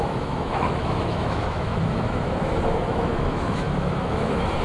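Steady low engine rumble from idling motor vehicles, with street traffic noise.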